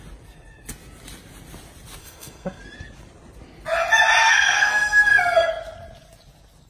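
Domestic goose honking: a loud, harsh run of calls lasting about two seconds, starting about three and a half seconds in. Before it, a few faint clicks and rustles.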